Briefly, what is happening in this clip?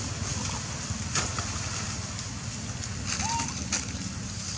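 Macaques moving through a shallow duckweed pond and over dead branches: a few sharp snaps and small splashes over a steady low rumble.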